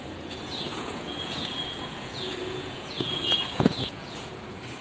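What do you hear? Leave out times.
Birds chirping: repeated short downward chirps and brief high steady notes, with a couple of light knocks.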